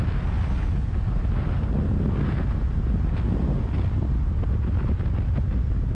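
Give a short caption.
Wind rushing over the microphone of a motorcycle moving at road speed: a loud, steady low rumble with no clear engine note coming through.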